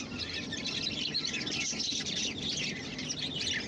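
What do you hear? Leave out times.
Many small birds chirping and twittering continuously, a dense overlapping chatter of short high calls.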